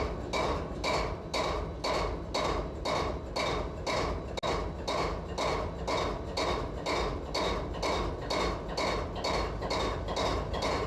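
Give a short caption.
GE 7FDL16 16-cylinder locomotive diesel engine starting up cold on its first start after storage.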